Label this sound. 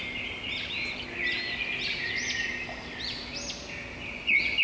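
birds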